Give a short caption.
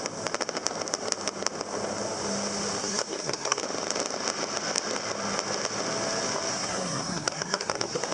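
Fireworks bursting and crackling, many sharp pops throughout, over a steady low engine drone.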